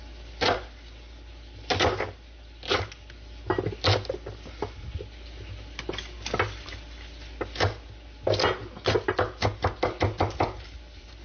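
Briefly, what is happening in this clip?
Kitchen knife cutting an onion on a wooden cutting board.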